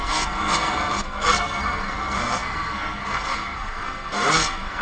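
Dirt bike engine revving hard, its pitch climbing and dropping repeatedly, with wind rushing over the microphone.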